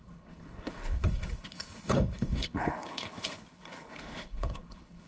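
Handling noises of a fish on a plastic measuring board in a kayak: scattered knocks and rubbing, with one sharp knock about two seconds in the loudest.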